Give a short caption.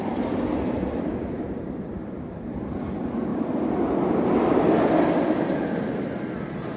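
Medusa, a B&M floorless steel roller coaster.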